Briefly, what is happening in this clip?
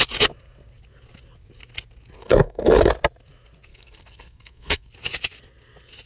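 Cardboard-and-plastic blister pack being torn open and the booster packs pulled out: scattered crinkling, tearing and scraping in short bursts, with a few louder rips.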